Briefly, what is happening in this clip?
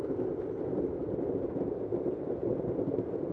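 Heavy hail mixed with rain pelting pavement and parked cars, a loud, steady din with no separate hits standing out.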